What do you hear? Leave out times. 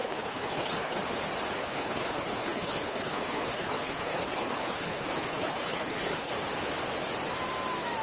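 Water pouring over the curved wall of a check dam and crashing onto the rocks at its foot, heard close up: a loud, steady rush.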